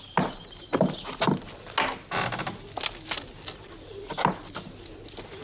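Scattered light knocks and clicks, about half a dozen sharp ones among softer rustles, of someone moving about a room and handling things.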